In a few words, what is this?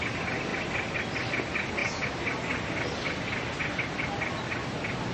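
insect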